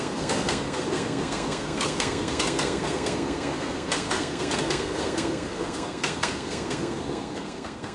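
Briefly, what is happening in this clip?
R46 subway train passing on the express track of an elevated steel structure, its steel wheels clattering over the rail joints.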